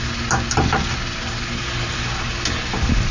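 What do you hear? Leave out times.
A few light clicks and knocks of a wire bundle being handled and clipped in place, over a steady low hum.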